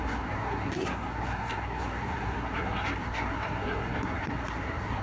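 A young puppy held up close, making faint panting and mouth sounds, with one short louder sound about a second in. A low steady hum runs underneath.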